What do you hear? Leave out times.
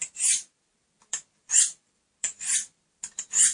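A multitool's stainless-steel knife blade drawn along a sharpening rod: about a dozen short scraping strokes in an uneven rhythm.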